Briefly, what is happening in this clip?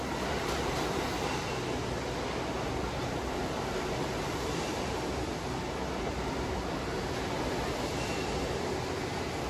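New York City subway train running through an underground station: a steady, loud rumble of steel wheels on rail.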